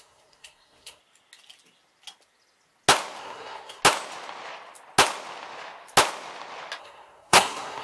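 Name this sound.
pistol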